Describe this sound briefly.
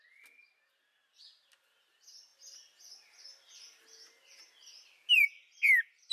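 Green-winged saltator (trinca-ferro) singing.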